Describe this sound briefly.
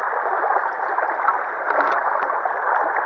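Shallow river water rushing steadily over and around a concrete sill, with four brief, higher-pitched sounds over it.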